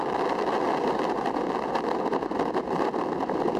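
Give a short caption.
Steady engine and road noise heard from aboard a moving jeepney, its diesel engine running at an even cruising pace.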